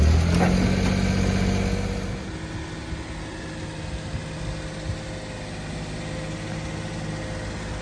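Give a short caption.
1997 Mitsubishi Minicab kei truck's 660 cc three-cylinder engine running.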